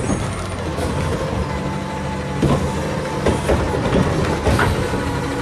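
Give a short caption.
Front-loading garbage truck's diesel engine running.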